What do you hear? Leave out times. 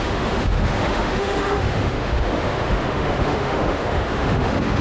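Wind buffeting the microphone and water rushing past the hull of a racing sailboat running downwind.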